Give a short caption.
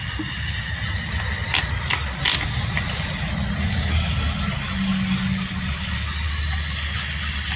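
A small brush scrubbing lapping compound off the reel blades and bedknife of a Toro GreensMaster Flex 21 reel mower: a steady scratchy hiss with scattered sharp clicks as the bristles and blades catch.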